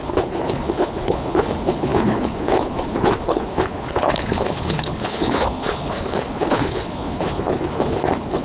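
Close-miked biting and chewing of crispy battered fried enoki mushrooms: a run of irregular crunches and crackles, with a louder crunchy bite about five and a half seconds in.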